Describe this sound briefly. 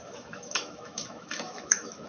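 Close-miked mouth sounds of a person eating grilled, sauce-glazed street food: wet squishes with irregular sharp clicks and smacks as she chews.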